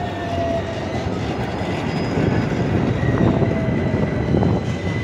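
Modern articulated electric tram running past on street rails: a steady rumble of wheels on track with thin high-pitched tones over it, loudest about midway through.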